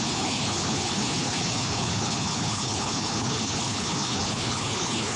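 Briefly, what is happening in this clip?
New Holland 8070 combine harvester working a rice crop: its engine and threshing machinery give a loud, steady, dense running noise.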